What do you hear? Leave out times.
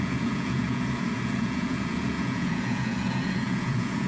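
Jeweller's hand-held gas torch burning steadily, a continuous low rushing sound as its flame heats metal on a soldering block.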